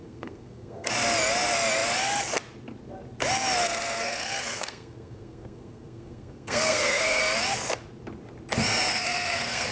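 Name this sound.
cordless drill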